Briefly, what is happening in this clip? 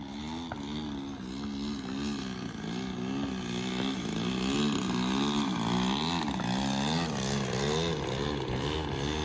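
Piston engine and propeller of a large RC aerobatic airplane running throughout, its pitch swinging up and down again and again as the throttle is worked through 3D manoeuvres, including a nose-up hover.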